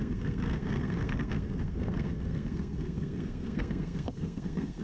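Wind buffeting the microphone on a moving bicycle, a steady low rumble that eases a little near the end, with a short click about four seconds in.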